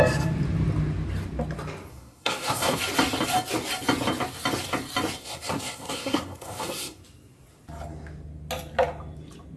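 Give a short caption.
A steel spoon stirring thin rice-and-coconut neer dosa batter in a steel bowl, sloshing with scattered clinks against the bowl.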